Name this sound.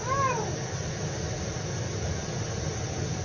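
cat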